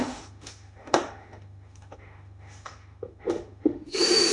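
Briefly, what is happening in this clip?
Plastic clicks and knocks as the front panel and air filters of a split air conditioner's indoor unit are handled and snapped into place.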